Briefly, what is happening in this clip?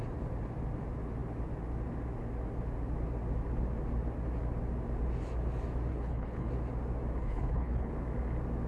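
A car's engine and tyre noise, heard from inside the car as it drives along a city street: a steady low rumble.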